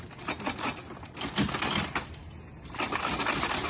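Ambulance stretcher's metal frame and legs clattering and clicking in three bursts as the crew lifts and adjusts its height.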